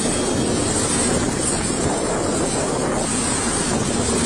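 Steady rushing roar of a large jet cargo aircraft running on the ground, with a high hiss on top.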